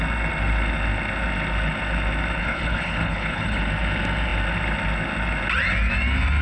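DJI Phantom quadcopter's electric motors and propellers idling on the ground with a steady whirring hum, then spinning up about five seconds in with a sudden, louder rising whine as it throttles up for takeoff.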